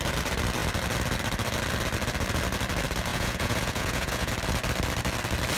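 Drag-racing motorcycle engine running loud with a rapid, dense rattle from its exhaust, cutting in suddenly.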